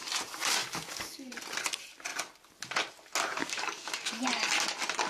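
Shiny plastic gift wrap crinkling and rustling as it is pulled open by hand, in irregular crackly rustles.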